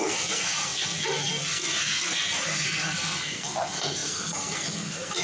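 Metal spatula scraping and clinking against a steel kadai while pieces of mutton and potato are stirred and fried, with a sizzle underneath.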